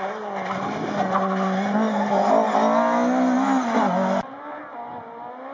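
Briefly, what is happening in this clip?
Rally car engine, a Mk2 Ford Escort, accelerating hard up through the gears, the revs climbing and dropping back at each upshift as it comes closer.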